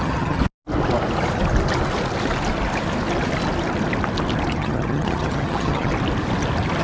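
Steady rush of river water flowing past an anchored boat in a strong current, with faint small splashes; the sound cuts out completely for a moment about half a second in.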